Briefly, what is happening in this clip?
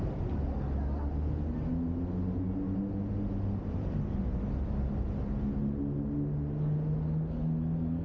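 Road traffic below and beside a footbridge: a steady low engine hum from passing heavy vehicles, its pitch shifting slowly as the engines move along. Passers-by talking can be heard over it.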